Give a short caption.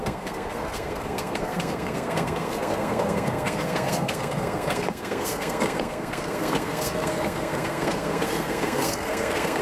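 Wheels of a steam-hauled museum train rolling slowly over the track, a steady rumble with scattered sharp clicks as they pass the rail joints.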